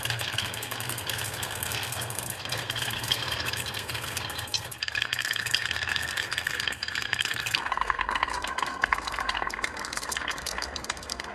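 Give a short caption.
Marbles rolling down the wavy grooves of a wooden marble-run slope: a continuous dense rattle of clicks as they knock against each other and the wood.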